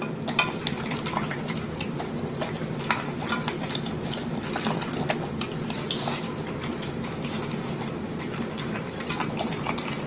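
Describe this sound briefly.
Terrier mix eating wet canned dog food mixed with kibble from a glass baking dish: soft, mushy chewing and smacking with irregular small clicks and licks. A steady low hum sits underneath.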